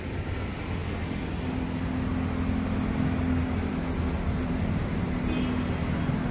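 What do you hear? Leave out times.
Road traffic passing on a multi-lane street, with vehicle engines rising and falling in pitch as they pull away.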